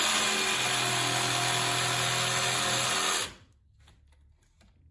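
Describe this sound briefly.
Jigsaw cutting a wooden board in five runs.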